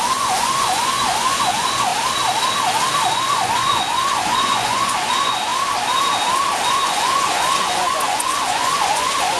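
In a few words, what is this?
siren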